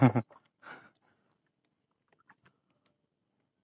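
A man's short spoken word at the start, then a few faint clicks and taps.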